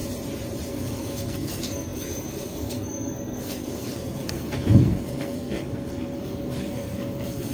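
Steady hum inside a passenger train carriage standing at a station, with a faint steady whine running through it. A single dull thump about four and a half seconds in is the loudest sound.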